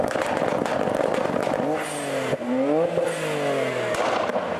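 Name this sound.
car engine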